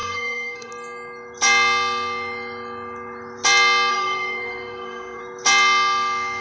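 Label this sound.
church bell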